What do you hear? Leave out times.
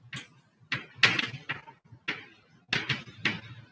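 Chalk writing on a blackboard: an irregular run of short taps and scratches as the letters are written.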